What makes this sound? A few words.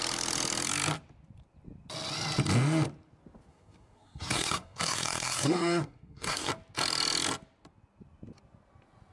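impact driver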